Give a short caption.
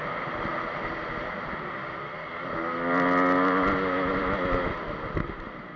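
2014 Honda CRF250 motocross bike's four-stroke single-cylinder engine under hard riding, revving up and down as the throttle is worked.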